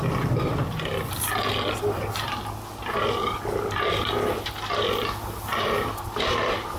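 Fallow deer buck groaning in the rut: a run of short, deep belching grunts, about two a second, starting a second or so in.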